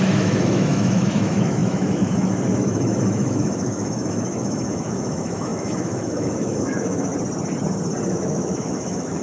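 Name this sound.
cicada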